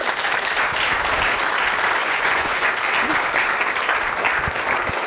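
An audience applauding, the clapping breaking out all at once.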